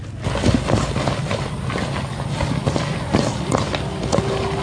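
Ground pork being beaten and kneaded in a stainless steel bowl into a sticky paste: scattered wet slaps and light taps of the spoon and hands against the meat and bowl. The beating works the meat into a chewy paste.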